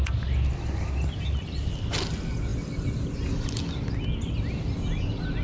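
Small birds chirping faintly over a steady low rumble, with one sharp click about a third of a second in and a short rushing noise about two seconds in.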